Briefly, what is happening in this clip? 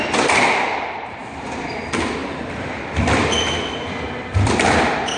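Squash rally: the hard rubber ball smacks off racquets and the court walls several times, each strike ringing in the court's echo, with short high squeaks in between.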